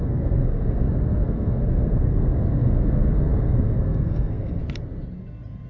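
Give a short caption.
Renault Zoe electric car on the move, heard as a low road-and-wind rumble with little motor sound.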